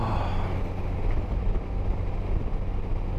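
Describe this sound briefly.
Honda Gold Wing motorcycle cruising at steady speed: a constant engine hum under steady wind and road noise.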